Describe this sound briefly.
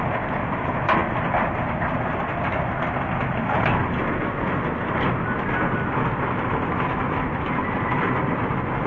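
Hailstorm: a steady hiss of hail falling on a tiled roof and grass.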